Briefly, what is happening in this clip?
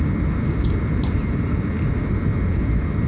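Steady low rumble of railway-station ambience around an electric locomotive.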